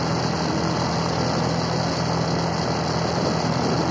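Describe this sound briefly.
Motorcycle engine running steadily while riding, with wind noise. Its pitch shifts slightly a couple of times.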